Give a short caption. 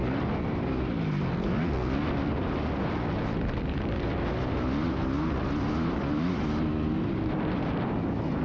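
Motocross dirt bike engine revving hard and backing off over and over.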